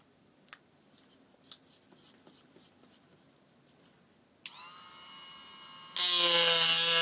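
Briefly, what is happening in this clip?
After a few faint rustles.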